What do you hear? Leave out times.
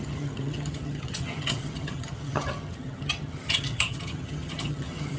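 Socket ratchet on an extension clicking in short, irregular runs as the main cap bolts are run down into the block, with a low steady hum underneath.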